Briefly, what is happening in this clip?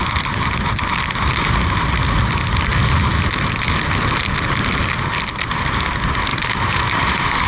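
Wind buffeting a camera at the water's surface.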